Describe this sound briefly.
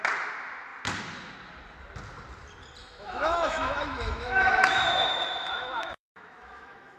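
Volleyball rallies in an echoing sports hall: the ball is struck again and again with sharp smacks, and players and spectators shout in bursts between points.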